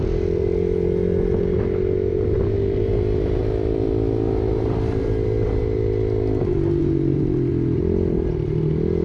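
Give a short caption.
Dirt bike engine running as the bike is ridden along a paved road, its pitch rising and falling several times as it speeds up and eases off.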